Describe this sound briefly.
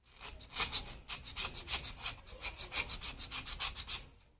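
Knife blade scraping powder off a hard bread bar, in bouts of quick rasping strokes with short pauses between.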